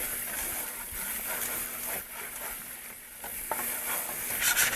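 Wooden spoon stirring and scraping the bottom of a hot sauté pan, over a faint sizzle as the vodka used to deglaze it evaporates. A light knock of the spoon on the pan comes just before three and a half seconds in.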